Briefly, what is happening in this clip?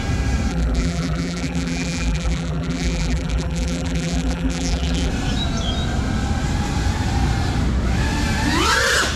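GEPRC Cinelog35 ducted FPV drone's propellers whining in flight.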